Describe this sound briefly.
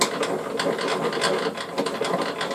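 HiKOKI C3610DRJ table saw's blade-height crank being turned to lower the blade.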